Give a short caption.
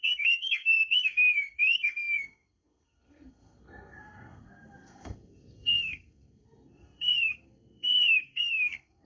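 Thick-billed white-eye (opior paruh tebal) singing.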